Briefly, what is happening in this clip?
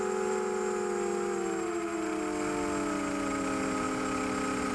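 Brushless motors and propellers of a ZMR250 quadcopter whining in flight, several close pitches sounding together.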